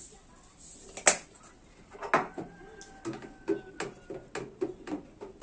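Small handling sounds from a plastic bottle of lemon salt (citric acid): a soft hiss of granules poured into water, then a sharp click about a second in, which is the loudest sound. After that comes a knock, then a run of light, irregular ticks.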